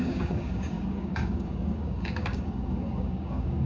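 A few light clicks of a metal spoon against a ceramic bowl and plate while green chutney is scooped: one sharp click about a third of the way in, then two or three close together a little past halfway, over a faint steady room hum.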